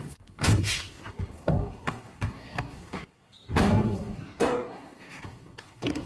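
Doors banging and slamming several times, a few loud thuds with an echo, as the doors are pushed open and swing shut.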